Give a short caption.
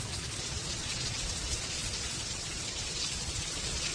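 Steady rain falling in a rainstorm: an even hiss of rain with many fine individual drop ticks, with no let-up.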